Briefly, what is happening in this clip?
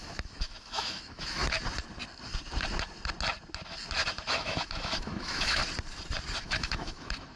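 Skis scraping and chattering over firm, chopped-up snow on a run: a dense, irregular stream of clatters and scrapes.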